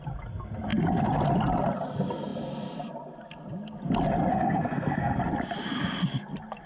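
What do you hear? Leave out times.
A scuba diver breathing through a regulator underwater.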